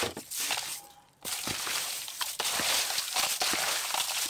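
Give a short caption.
Crushed ice poured onto sliced mango in a steel bowl and stirred through by hand.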